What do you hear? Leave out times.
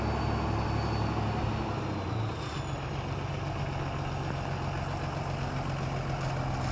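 Oliver 1800 tractor engine running steadily.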